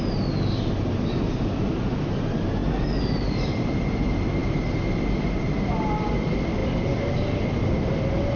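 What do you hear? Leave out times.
MTR Tuen Ma Line electric trains running through the station behind platform screen doors: a steady rumble of wheels and motors.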